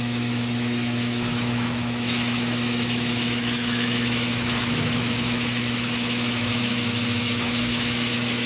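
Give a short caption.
An engine running steadily at an even speed, a constant hum with no revving.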